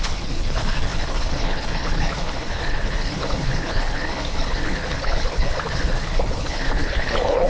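Fishing reel being cranked steadily during a retrieve, a soft whirring that swells and fades a little more than once a second, over a low wind rumble on the microphone.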